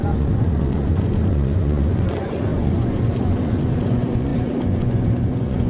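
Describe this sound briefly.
Hovercraft engine running at a steady cruise, a loud, even drone with a constant hum, heard from inside the passenger cabin.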